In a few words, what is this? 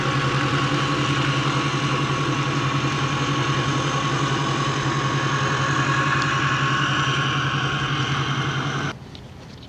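truck engine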